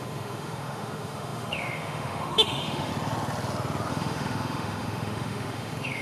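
A motor vehicle running past, a steady low rumble that swells through the middle, with a sharp click about two and a half seconds in and two short high chirps that slide down in pitch.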